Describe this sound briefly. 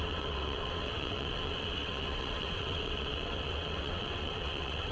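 2023 KTM 500 EXC-F dirt bike riding at steady road speed: heavy wind rush over the microphone, with its single-cylinder four-stroke engine running steadily underneath.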